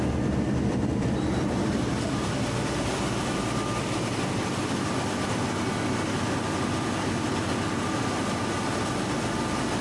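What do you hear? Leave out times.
Loud, steady machinery noise of an LNG carrier's engine room with dual-fuel diesel-electric propulsion: running engines and auxiliary machinery in a dense continuous din, with a few faint steady tones coming and going.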